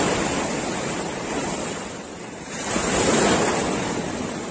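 Small waves washing through shallow surf right at the microphone: the rush of water swells, ebbs, and swells again about three seconds in.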